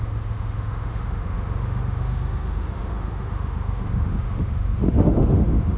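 Steady low rumble of a running engine.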